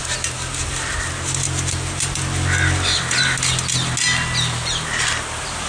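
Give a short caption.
Dried salt fish being pulled apart and cut against an upright blade by hand, giving a few sharp clicks and snips, with birds chirping in the background.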